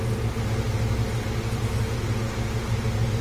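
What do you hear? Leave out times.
Steady low mechanical hum of a household appliance running, unchanging throughout, with a few faint soft taps.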